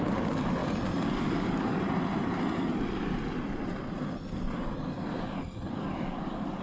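Handheld gas torch burning with a steady rushing flame noise while it sears steak on a grill grate, dipping briefly twice past the middle.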